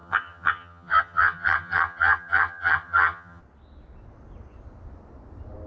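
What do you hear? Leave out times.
Turkey yelping: three short, sharp notes.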